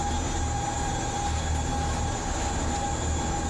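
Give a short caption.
Intervect passenger lift running as the car travels up: its motor drive gives a steady low hum with a constant high whine over it.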